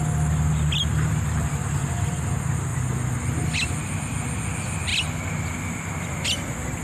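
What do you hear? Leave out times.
Javan mynas giving short, sharp calls at irregular intervals, over a steady high hiss and a low hum.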